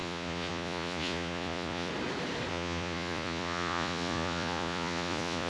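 Steady rush of splashing water from a stone fountain and its water channel, with faint voices of passers-by in the second half.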